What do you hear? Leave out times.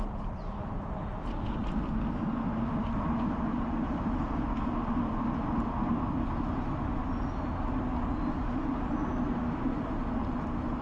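A vehicle running steadily.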